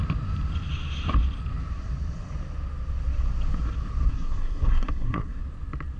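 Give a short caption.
Wind rushing over the camera's microphone in flight: a steady low rumble with scattered knocks and crackles.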